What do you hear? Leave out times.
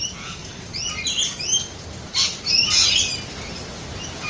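Several birds chirping and calling.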